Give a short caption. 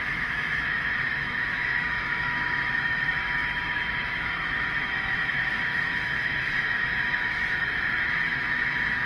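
Model train running along the layout track: two model diesel locomotives and their cars make a steady whirring hiss with a high running tone.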